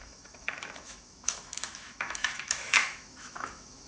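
A handful of faint, irregular clicks of dice being picked up and handled on a tabletop between rolls.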